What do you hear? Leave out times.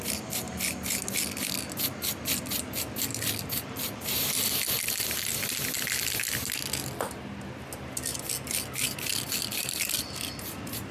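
Aerosol spray-paint can spraying the clock's pendulum.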